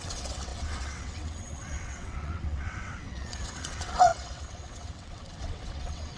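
Geese honking: one loud honk about halfway through and another near the end, over a steady low rumble.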